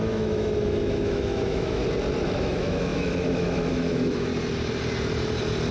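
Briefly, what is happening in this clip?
ATV engine running under way, its pitch falling and rising again several times as the throttle is eased off and opened back up.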